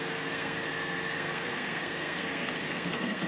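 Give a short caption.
John Deere compact tractor's diesel engine running steadily with a high whine over it, while the front loader bucket tips and dumps its load of manure.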